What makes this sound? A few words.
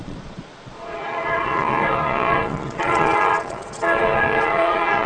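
train horn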